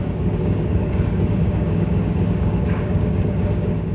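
A steady low mechanical rumble with a faint even hum, like an engine running.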